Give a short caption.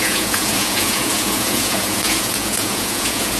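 Eggs tapped and cracked on the rim of a stainless-steel plate: two groups of three sharp clicks.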